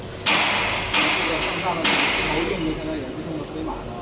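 Three sharp hisses of compressed air from the sewing machine's pneumatic system, each starting suddenly and fading over about half a second, the first three the loudest sounds, with voices murmuring underneath.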